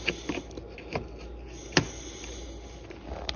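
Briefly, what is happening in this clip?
Scattered light plastic clicks and taps as hands fit a splitter piece and plastic push-pin rivets under a car's front bumper.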